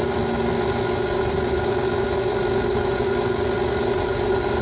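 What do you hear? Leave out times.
KitchenAid tilt-head stand mixer running steadily at a constant speed, its flat beater mixing flour into cookie dough in a stainless steel bowl.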